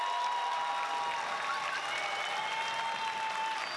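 Audience applauding and cheering at the end of a massed student string orchestra's piece, with a few long held tones over the clapping.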